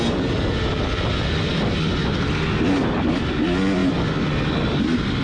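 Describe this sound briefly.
Off-road motorcycle engine ridden hard on a trail, its pitch repeatedly rising and falling as the throttle is worked and the gears change.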